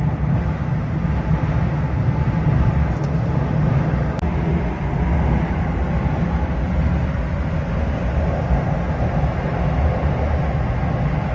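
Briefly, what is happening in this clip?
Steady running rumble of a 285-series sleeper train crossing a steel truss bridge, heard from inside the car.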